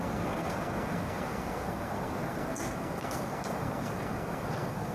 gorod Vorkuta, République des Komis, Russie - Melting to the ground
In an old abandonned building in the first settlement of the city the water is pouring out of the cellar and the ice is everywhere.